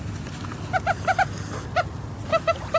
Lodmoor bird reserve - with some boy racers at the beginning.